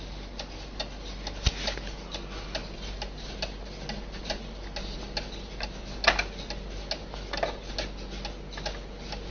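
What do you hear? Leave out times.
Mechanical Swiss cuckoo clock with a farm-scene cow in place of the cuckoo, its pendulum escapement ticking steadily and quietly.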